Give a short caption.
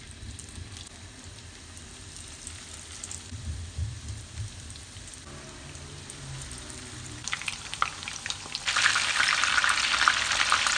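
Breaded fish fingers shallow-frying in hot oil in a nonstick pan: a loud, dense crackling sizzle of bubbling oil.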